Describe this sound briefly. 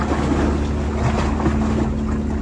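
Flowing river water and light wind, under a steady low hum from an unseen motor.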